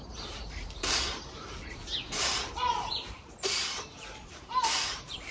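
Short, hissy exhaled breaths in a steady rhythm, one about every second and a quarter, each forced out on a kettlebell swing. Small birds chirp faintly between them.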